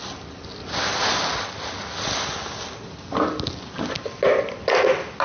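A soft rustling hiss, then a quick series of sharp clinks and knocks from kitchen utensils and containers being handled on the counter.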